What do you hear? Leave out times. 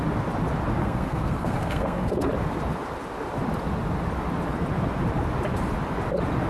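Steady low outdoor background rumble with no speech, broken by a few soft knocks and scuffs.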